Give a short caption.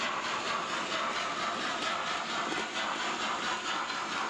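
Steam-train running sound as a goods train passes: a continuous loud hiss and rumble.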